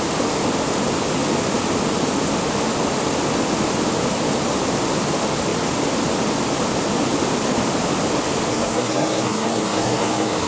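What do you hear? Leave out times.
Waterfall running: a steady, even rush of falling water.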